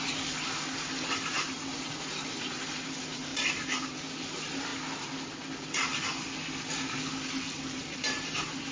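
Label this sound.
frying food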